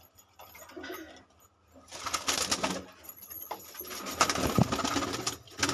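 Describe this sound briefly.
Domestic pigeons cooing in a loft.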